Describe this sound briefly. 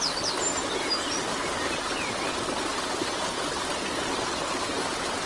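Steady rush of a flowing stream.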